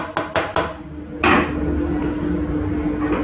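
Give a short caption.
Kitchen containers knocking.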